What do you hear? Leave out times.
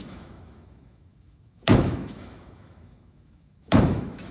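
Green weighted ball slammed against a plywood wall in a wall-slam drill.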